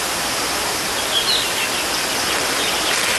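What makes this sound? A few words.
bird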